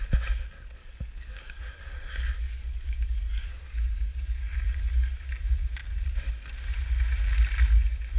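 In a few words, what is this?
skis on snow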